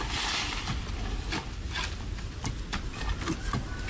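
Hollow pipe being jabbed down into packed soil: a handful of short, sharp knocks and scrapes over a steady hiss.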